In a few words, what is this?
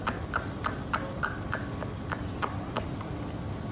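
cat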